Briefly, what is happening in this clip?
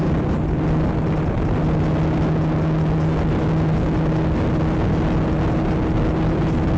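Z200S sport bike's engine, fitted with a dual-outlet Akrapovic muffler and 51 mm stainless elbow, running hard at high revs on a full-throttle top-speed run, under a steady wind rush.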